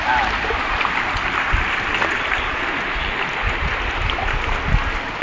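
Steady rush of running water, with a few faint clicks and knocks scattered through it.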